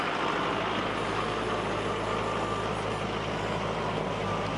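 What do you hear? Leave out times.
LS XR4040 compact tractor's diesel engine running steadily as the tractor moves its loaded front-loader bucket, with a thin beeping tone coming and going.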